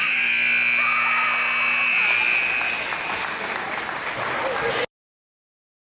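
Ice rink scoreboard buzzer sounding one steady, high tone for about two seconds, over general rink noise and voices; all sound cuts off suddenly about five seconds in.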